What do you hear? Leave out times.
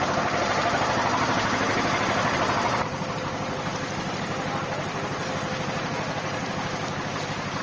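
Boat engine running steadily under a wide hiss, heard from aboard a tour boat.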